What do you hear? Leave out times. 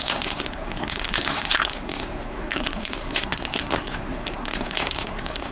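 The wrapper of a 1992-93 Topps Stadium Club card pack crinkling and tearing as it is worked open by hand, in quick irregular crackles. The pack is tricky to open.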